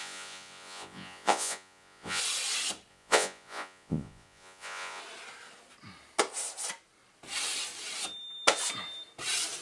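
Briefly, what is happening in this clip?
Steel drywall taping knife scraping wet joint compound over paper tape on sheetrock seams during the first coat, in quick repeated strokes, with sharp clicks between strokes.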